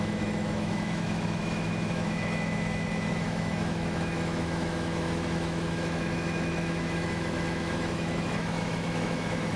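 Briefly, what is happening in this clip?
Bell 407 helicopter's turboshaft engine and rotor running, heard from inside the cabin: a steady, loud whine of several held tones over a dense rush.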